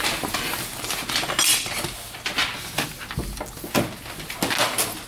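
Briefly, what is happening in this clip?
Classroom desk handling sounds: scattered clicks and clinks of pens and pencil-case items, with books and papers shuffled, as students get out their books.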